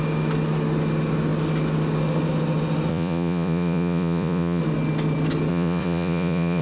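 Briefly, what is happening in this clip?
Hydraulic sawmill running steadily with a deep, even hum and no let-up, while black locust is being sawn.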